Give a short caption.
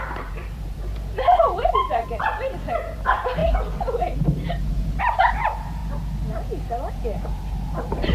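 Film soundtrack of a girl laughing and a chimpanzee calling as they play, heard from far off, over a steady low hum.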